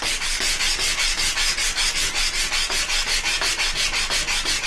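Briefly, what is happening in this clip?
Hand sanding a thin wooden strip with a sanding block.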